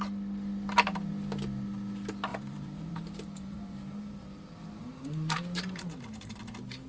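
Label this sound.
drill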